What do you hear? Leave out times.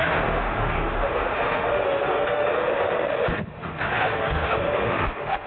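Radio-controlled monster truck motors whining up and down in pitch as the trucks accelerate and brake on a smooth concrete floor, with occasional sharp clatters as they land jumps and tip over. People talk in the background.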